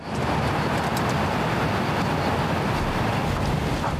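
Tractor working between vineyard rows: a steady engine rumble under a loud rushing noise, starting just after the start and cutting off suddenly at the end.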